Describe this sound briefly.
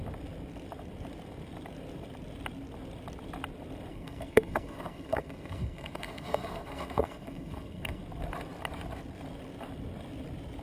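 Road bicycle rolling along an asphalt lane: steady tyre and wind noise.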